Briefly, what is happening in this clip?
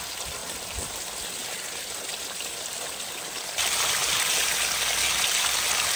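Running water pouring and splashing onto vegetables in metal colanders as carrots and beets are rinsed.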